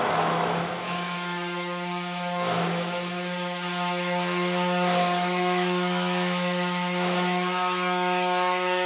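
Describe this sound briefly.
Electric palm sander running steadily against a wooden door frame, sanding the wood ahead of a polyurethane finish.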